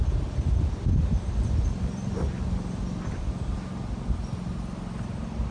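Wind rumbling on the microphone, with a golf club striking the ball off the tee about a second in.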